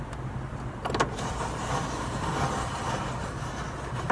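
A Toyota Corolla's manual window regulator being cranked by hand, the glass sliding in its rubber run channel. A couple of clicks from the crank handle, then from about a second in a steady rubbing hiss of the moving glass, with another click near the end.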